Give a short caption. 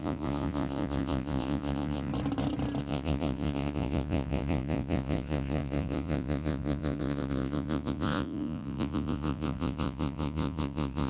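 A drag car's race engine running at a loud, choppy idle.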